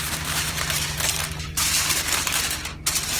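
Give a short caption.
Aluminium foil being crinkled and folded by hand to wrap a roast: a continuous crackling rustle with a few brief pauses.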